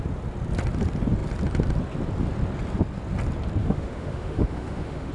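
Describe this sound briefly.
Low, gusting wind noise on a GoPro's microphone as a bicycle rides along a city street, over steady traffic noise from passing cars and trucks.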